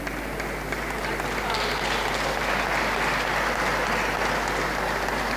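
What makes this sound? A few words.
applause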